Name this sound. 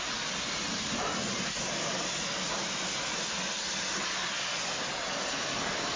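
water spray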